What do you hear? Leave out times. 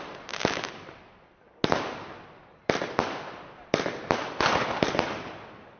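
Lesli 'Wütende Heidi' 100-shot fireworks battery firing in a steady sequence.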